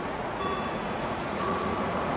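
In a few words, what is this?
level crossing bell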